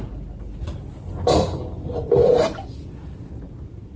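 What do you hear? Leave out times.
Hot water poured from a plastic cup onto a leather baseball glove over a sink, splashing and dripping off the leather in several short spells.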